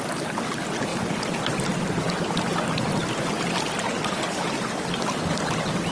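Water washing along the wooden hull of a futreau, a flat-bottomed river sailing boat, under way: a low, steady wash with a small click about one and a half seconds in.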